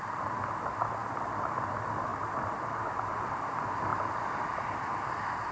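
Surf breaking and washing up on a sandy beach: a steady rushing noise with no lulls.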